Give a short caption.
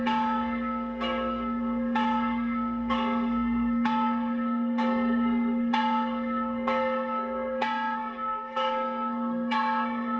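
The large church bell swinging and ringing the noon bell.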